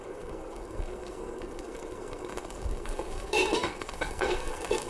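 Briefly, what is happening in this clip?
Chicken thighs and their juices sizzling gently in a non-stick skillet as metal tongs lift them out. A few sharp clicks of the tongs on the pan.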